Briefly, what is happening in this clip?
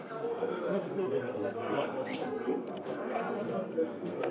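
Crowd of men talking over one another in a packed hallway, a steady din of overlapping voices.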